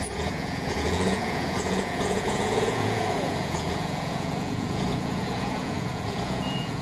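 Heavy truck's engine running steadily.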